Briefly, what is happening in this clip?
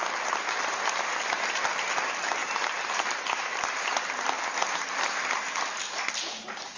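An audience applauding steadily.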